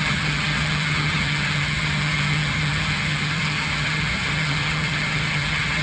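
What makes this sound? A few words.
car wash dryer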